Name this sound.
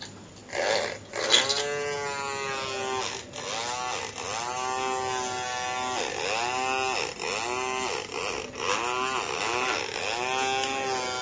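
micro saw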